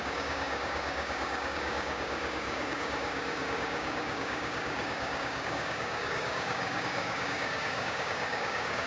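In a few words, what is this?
motorcycle engine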